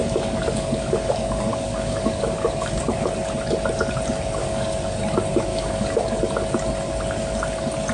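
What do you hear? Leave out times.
Aquarium filter running: water trickling and splashing steadily, with a steady hum and many small ticks throughout.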